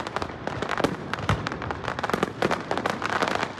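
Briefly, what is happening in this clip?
Aerial fireworks bursting in a dense barrage.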